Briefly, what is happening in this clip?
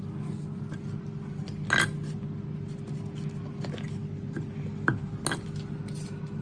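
A wooden mallet knocking a metal punch through leather on a wooden block.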